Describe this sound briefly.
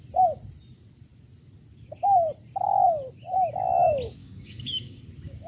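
Spotted dove (tekukur) cooing over and over.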